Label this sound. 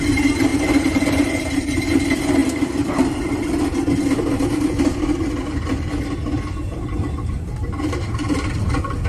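engine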